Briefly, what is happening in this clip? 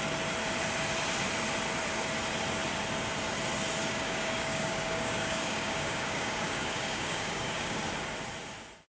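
Distant Boeing 747-8's four GEnx jet engines running at low power as the airliner taxis and lines up: a steady rushing hum with a constant whine.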